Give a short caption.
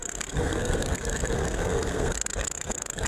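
Seatpost-mounted camera rattling hard in its mount on a road bike descending fast, a dense run of rapid rattles over a steady rush of road and wind noise.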